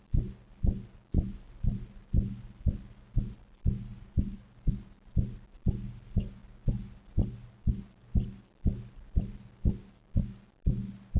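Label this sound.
thumping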